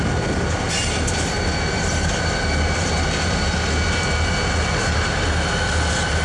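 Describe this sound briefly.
Several six-axle diesel locomotives pulling a grain train pass close by, their engines running with a steady low rumble. Thin, steady wheel squeal rides over the rumble throughout.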